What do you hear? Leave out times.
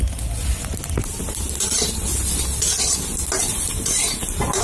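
Irregular crackles and snaps from a stick fire in a clay stove.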